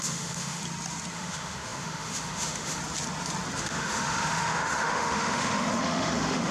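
Motor vehicle passing, growing steadily louder over the second half, over a constant low hum, with a few light clicks in the first half.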